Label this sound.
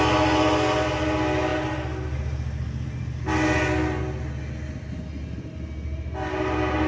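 train horn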